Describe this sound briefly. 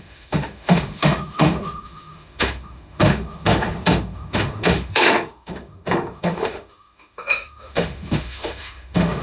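Thin wooden shelf boards being forced by hand into tight slots of a wooden rack. Runs of rapid wood-on-wood knocks and scrapes are broken by a few short pauses, and the fit is tight because the slightly wet wood has swollen.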